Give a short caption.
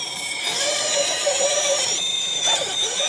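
RC rock crawler's electric motor and geared drivetrain whining as the truck crawls up rock, the pitch rising and falling with the throttle and stopping now and then. Scattered short clicks come in between.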